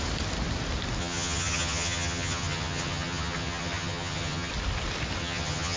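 Wind blowing through autumn trees, with dry leaves rustling: a steady, dense hiss with a low rumble underneath.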